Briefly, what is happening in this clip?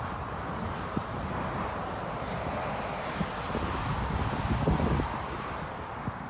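Steady outdoor hum of distant road traffic.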